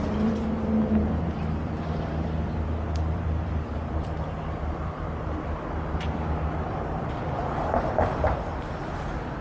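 A shuttle bus engine idling with a steady low hum, its pitch rising slightly for a moment about half a second in. A few short louder sounds break in near the end.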